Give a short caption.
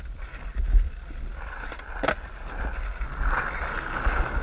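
Skateboard wheels rolling over asphalt, a steady gritty rumble, with several sharp clacks of the board hitting the ground.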